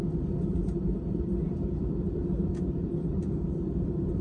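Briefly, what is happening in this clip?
Cabin noise of an Airbus A320-family airliner taxiing.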